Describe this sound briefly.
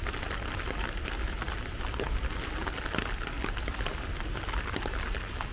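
Steady rain falling, with many separate drops landing close by as sharp little ticks over an even hiss, and a low rumble underneath.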